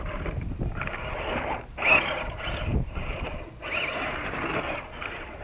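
Electric motor and gear drivetrain of an RC scale crawler truck whirring in stop-start bursts of throttle, with short rising whines, as its tyres scrabble over dirt and grass.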